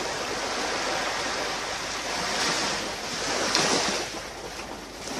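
Small sea waves washing against a rocky shore, a steady wash that swells a little about two and a half and three and a half seconds in, then eases.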